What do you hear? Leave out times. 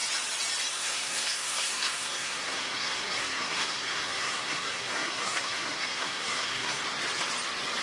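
Automatic welded wire mesh machine for chicken cage panels running: a loud, steady, dense mechanical clatter with hiss, its rapid strokes blending together.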